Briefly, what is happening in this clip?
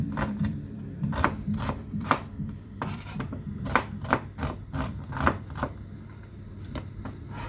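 Kitchen knife slicing red onions on a plastic cutting board.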